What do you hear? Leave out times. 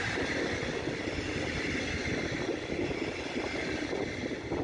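A red electric-hauled double-deck regional train passing through a station without stopping. The rumble and hiss of wheels on rail build up as it nears, a steady humming tone sounds while the coaches go by, and the noise eases as the train leaves.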